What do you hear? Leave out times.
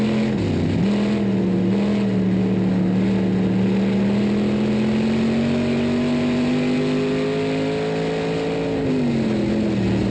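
Dirt-track race car's engine heard from inside the cockpit at racing speed.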